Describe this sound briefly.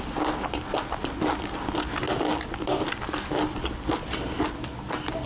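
Close-miked eating of raw shrimp in chili sauce: shells cracked and peeled by hand, with wet sucking and chewing.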